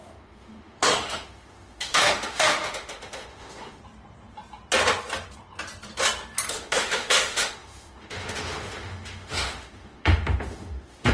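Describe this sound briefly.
Metal baking pans and dishes clattering as they are rummaged through and pulled out: a string of separate clanks and knocks.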